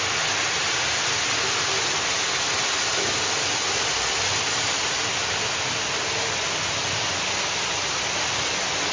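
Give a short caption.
Several model trains running at once on a multi-level layout: a steady whirring rush of small motors and metal wheels on rails, with no clear breaks.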